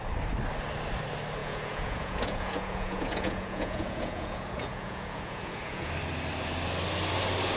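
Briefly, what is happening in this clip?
Truck engines idling close by, a steady low hum.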